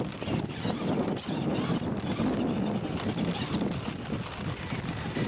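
Traxxas Slash 2WD RC truck driving fast over grass, heard from a camera mounted on the truck: wind buffets the microphone while the tyres and chassis rattle and jolt over the bumpy turf.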